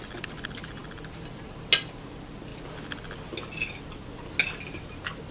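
A fork clinking and scraping against a plate, with a handful of separate sharp clinks; the loudest comes about one and a half seconds in.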